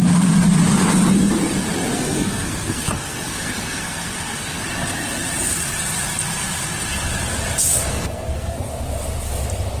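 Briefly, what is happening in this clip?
Inside a moving Intercity passenger train: steady running rumble and rattle of the carriage.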